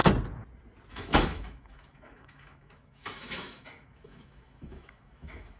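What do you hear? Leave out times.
A glass-paned door being opened and shut.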